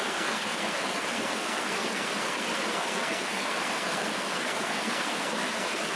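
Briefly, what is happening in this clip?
Small waterfall and stream cascading over rocks: a steady rushing of water.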